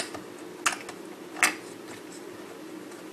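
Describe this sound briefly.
Small hard plastic parts of a Mercedes COMAND control knob unit clicking and tapping as they are fitted together by hand: a few separate sharp clicks.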